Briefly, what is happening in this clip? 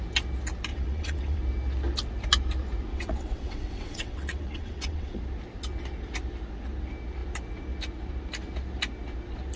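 A metal spoon clicking and scraping against a glass food container, with chewing, over a steady low vehicle rumble heard inside a truck cab.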